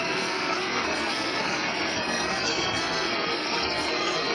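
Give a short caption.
Straight-line steel wire drawing machine running: a steady mechanical hum and whir of its motors and capstan drums, with several faint held tones.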